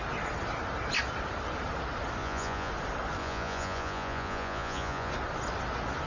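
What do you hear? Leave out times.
Wild birds calling.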